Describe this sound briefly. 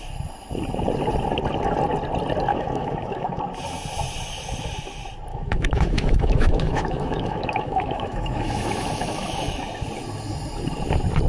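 Scuba diver breathing through a regulator underwater: a short hiss on each inhale.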